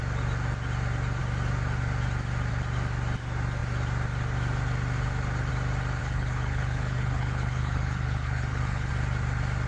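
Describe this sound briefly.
Triumph Bonneville T120's parallel-twin engine running steadily on the move.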